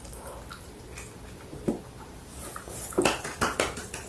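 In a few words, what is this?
dog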